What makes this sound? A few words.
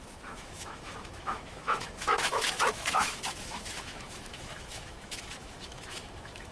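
dog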